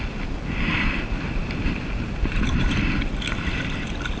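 Water splashing and lapping against an inflatable float tube, with low wind rumble on the microphone and a few faint knocks.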